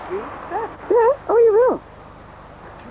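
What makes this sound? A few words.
laughter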